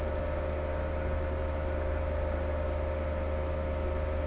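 Steady, unchanging low hum with a thin constant tone and a haze of hiss: background noise of the recording.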